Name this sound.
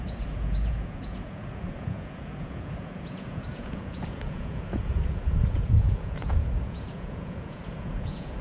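bird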